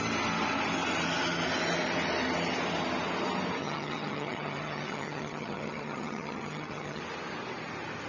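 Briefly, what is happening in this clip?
Coach bus driving past.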